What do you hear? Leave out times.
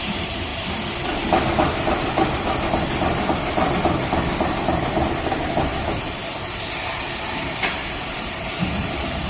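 HighTex 733-30 long-arm extra heavy duty lockstitch sewing machine, with its large oscillating shuttle hook and alternating presser foot, stitching through a thick stack of fabric layers over a steady hiss.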